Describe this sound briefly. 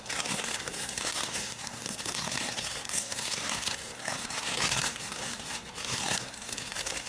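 Irregular scuffing, knocks and rustles from a Belgian Malinois and a decoy in a bite suit moving about on grass around a guarded object, with no voices.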